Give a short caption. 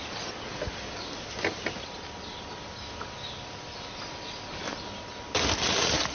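A few faint clicks from the metal door of a wood-fired dome oven.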